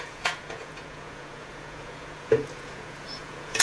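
A metal spoon clinking and scraping against a plastic blender jar and a glass bowl as a thick banana ice-cream mixture is scraped out: a few sharp clicks, a duller knock about halfway through, and the loudest clink near the end.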